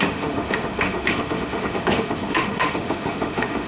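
Wire whisk stirring cooking custard in a stainless steel saucepan, the wires rubbing and clinking against the pan in repeated light, irregular strokes.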